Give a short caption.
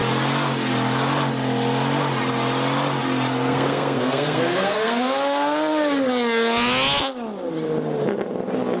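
Car engine revving hard and held high while the car spins its tyres.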